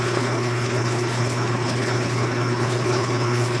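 Early-1950s Logan 10x24 metal lathe running steadily under its electric motor with the automatic carriage feed engaged: an even hum, with the gears nice and quiet.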